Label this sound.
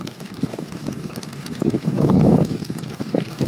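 water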